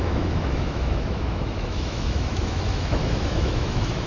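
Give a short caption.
Riding a Suzuki Address 125 scooter: steady engine and road noise with wind rushing over the microphone.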